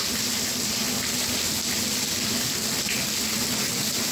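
Steady rain falling on a wet concrete yard and its puddles.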